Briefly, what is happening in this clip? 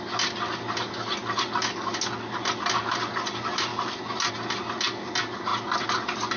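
Fork beating raw eggs in a ceramic plate.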